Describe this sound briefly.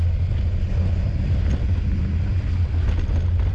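Wind buffeting the camera microphone on a fast mountain-bike descent, over the rumble of tyres rolling on loose dirt and rock, with scattered knocks and rattles of the bike over bumps.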